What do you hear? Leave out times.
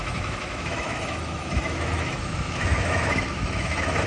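A workshop power tool's motor running steadily with a constant hum, with irregular louder moments as it works the metal.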